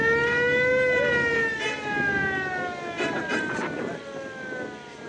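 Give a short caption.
A siren with one long wail.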